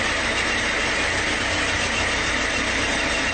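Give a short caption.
Sawmill machinery running steadily: an even engine drone with a strong low hum.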